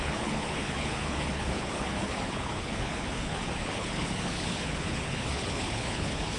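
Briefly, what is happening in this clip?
Steady roar of multi-lane road traffic: tyre and engine noise of cars and buses passing through a junction, with a low engine rumble that swells now and then as heavier vehicles go by.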